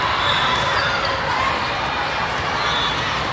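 Volleyballs being hit in a busy tournament hall: scattered sharp ball contacts over a steady din of many voices and play on other courts.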